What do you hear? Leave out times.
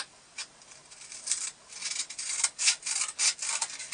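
Scissors cutting a strip of paper-backed 120-grit sandpaper.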